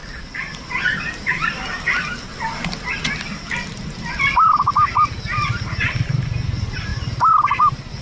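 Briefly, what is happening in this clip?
Birds calling, among them fowl.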